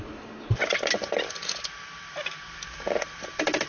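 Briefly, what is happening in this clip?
Light metallic clicks and clinks as a stepper-motor rotor and its loosened magnet pieces are handled and picked at by hand, in irregular short clusters.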